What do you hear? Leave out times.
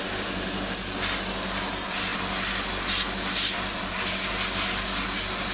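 A steady mechanical hum with a few small clicks.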